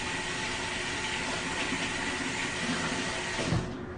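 Water running from a tap in a steady hiss while hands are washed, shut off abruptly shortly before the end.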